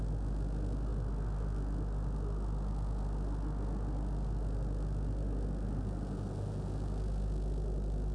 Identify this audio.
Sound effects > Other mechanisms, engines, machines
Powerline Humming Loop
A loop I made from recording a humming, sizzeling Powerline. Recorded with my Tascam DR40X. Edited with heavy compression and some EQing. In the Background are noises from vehicles and some flying airplanes.